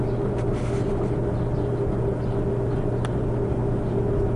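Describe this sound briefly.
A steady low hum under a hiss of background noise.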